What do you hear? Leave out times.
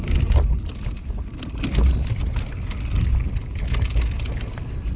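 Norco Range carbon enduro mountain bike descending a rough dirt trail at speed: a steady low rumble of tyres on dirt with wind buffeting the camera microphone, and frequent sharp clicks and clacks of the chain and frame rattling over roots and bumps.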